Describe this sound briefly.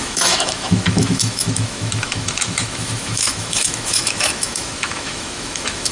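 Small screwdriver clicking and scraping against the tiny screws of a rugged handheld computer's rubber elastomer cladding as they are backed out: a run of light, irregular ticks.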